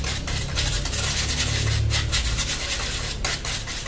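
Paintbrush swirled and rubbed in a small paint tray, mixing clear lightener with a few drops of saline solution to dilute it: soft, irregular brushing scratches over a low steady hum.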